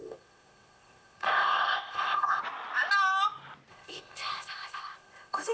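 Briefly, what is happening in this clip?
Phone ringback tone over the phone's speaker.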